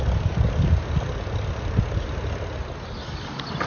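Bicycle riding on an asphalt road: low wind rumble over the microphone and rolling noise from the moving bike, easing off slightly near the end.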